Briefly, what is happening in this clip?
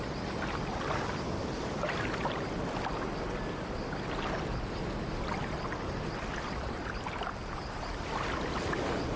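Ocean surf: a continuous rush of water with frequent short splashes as waves break and wash over the shore and rocks.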